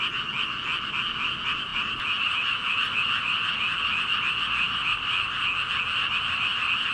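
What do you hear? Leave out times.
A dense chorus of thousands of frogs croaking at once, loud and continuous.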